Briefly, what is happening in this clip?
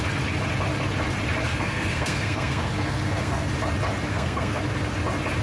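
Steady hum and hiss of a commercial kitchen's wok range and extractor.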